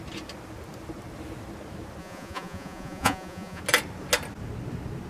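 Firewood crackling and popping in a wood-burning stove: a few faint snaps, then several sharp pops between about two and a half and four seconds in, over a low steady background.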